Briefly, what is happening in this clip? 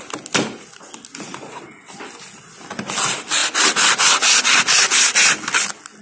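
Cardboard shipping box and its packing tape being worked open by hand: scattered scraping and rubbing on the cardboard.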